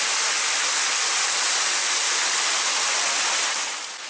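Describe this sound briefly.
Heavy rain falling on a wet street, a dense steady hiss.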